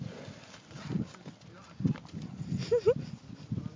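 Dairy cow grazing at close range, tearing and cropping grass in irregular low rips. A brief two-note squeaky call is heard about three seconds in.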